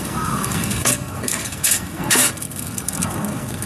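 Steel tongs clinking against a stainless-steel smoker pot and a metal tray with a wire rack as pieces of smoked meat are lifted out. A few sharp clinks come about a second in and near two seconds, then a louder one around two and a half seconds, over a steady background hiss.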